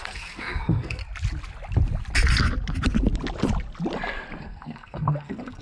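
A freshly caught striped bass being handled aboard a boat, fighting hard: a run of irregular knocks, thumps and splashy rustling, loudest about halfway through.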